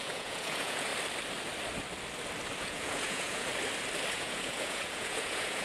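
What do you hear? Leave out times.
Sea waves washing against the concrete tetrapods of a breakwater: a steady rushing surf that swells and eases slowly.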